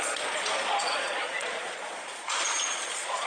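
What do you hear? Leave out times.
Futsal being played in a reverberant sports hall: sneakers squeaking in short, high chirps on the wooden floor, the ball thudding off feet and the floor, and players calling out.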